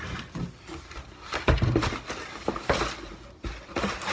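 Sneakers and a cardboard shoe box being handled: light rustling broken by several knocks and thumps, the loudest a little under two seconds in.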